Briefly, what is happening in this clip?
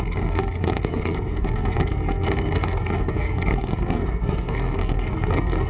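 TEM2 diesel shunting locomotive under way: its six-cylinder diesel engine runs with a steady, even drone, with faint ticks and rattles over it.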